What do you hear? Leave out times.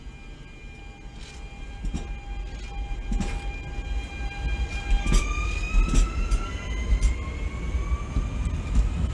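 A regional passenger train pulling out of a station and accelerating away. A whine rises in pitch as it picks up speed, with sharp clicks and clatter from the wheels over rail joints. The sound is loudest as the coaches pass close by.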